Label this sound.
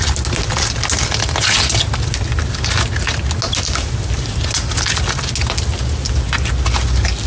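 slime sprinkles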